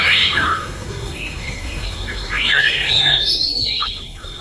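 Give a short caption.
White-rumped shama singing: loud phrases of whistled notes that glide up and down, sung in about five bursts with short pauses between.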